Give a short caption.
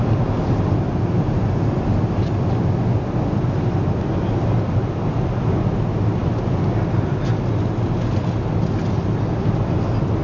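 Steady low drone of a jet airliner's cabin, the engine and air noise heard from a passenger seat, with a few faint clicks.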